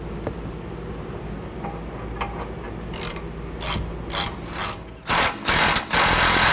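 Socket ratchet clicking as the hitch mounting bolts are snugged down. Near the end a cordless power tool runs in two short bursts, then steadily for about a second.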